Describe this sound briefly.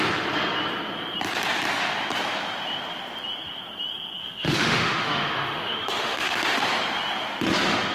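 Jinsheng 100-shot 1.3G gold waterfall fireworks cake firing.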